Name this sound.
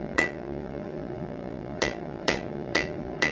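hammer on anvil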